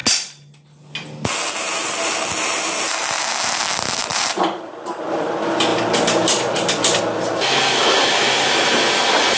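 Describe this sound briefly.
Workshop handling sounds: metal clicks and clinks as a roller chain is worked onto a motorcycle engine's drive sprocket, broken by several stretches of steady hiss-like noise.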